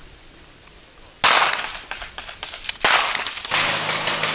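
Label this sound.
gunshot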